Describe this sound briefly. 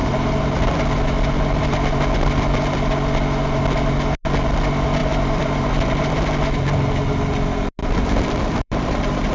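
Honda VT250F's V-twin engine running at a steady cruise while the motorcycle rides along.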